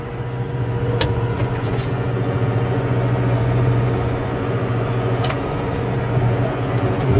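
Massey Ferguson 5445 tractor's four-cylinder diesel engine running steadily under load while pulling a field roller. A deeper, louder rumble comes in near the end, with a couple of faint clicks.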